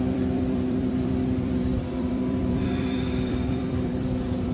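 A steady drone at a constant pitch over a low rumble, even in level throughout.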